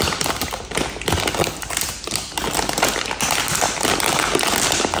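Plastic packaging of small jelly cups crinkling and rustling as they are handled and a hand digs through the bag, a dense run of quick crackles.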